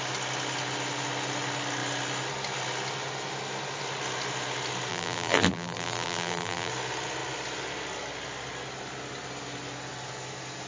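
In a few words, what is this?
excavator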